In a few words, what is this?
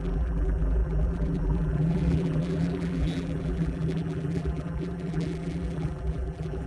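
traffic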